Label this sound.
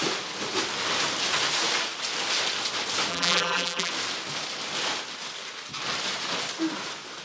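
plastic wrap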